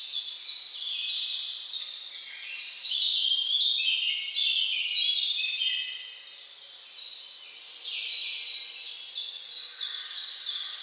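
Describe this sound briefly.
Birds singing: a dense, continuous chorus of quick, high chirping notes.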